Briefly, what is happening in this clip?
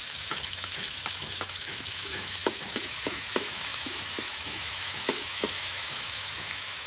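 A metal spatula scrapes and knocks against a steel wok in quick clicks.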